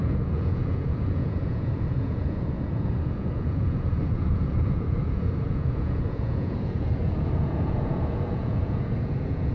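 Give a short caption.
Steady rush of airflow around a glider's cockpit and canopy in flight, a low, even noise with no engine note.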